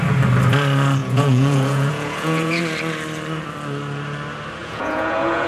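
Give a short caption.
Rally car engines at high revs.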